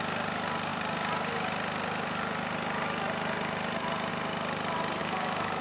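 A small engine running steadily at a constant speed, an even hum that does not change.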